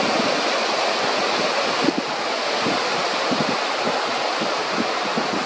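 Sea surf washing steadily, with wind buffeting the microphone in irregular low gusts.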